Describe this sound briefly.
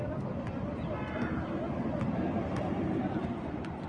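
Steady road traffic noise, with players' voices calling out now and then.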